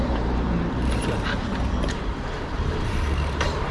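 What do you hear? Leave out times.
City street traffic noise with a heavy, gusty wind rumble on the microphone, as heard while cycling through traffic.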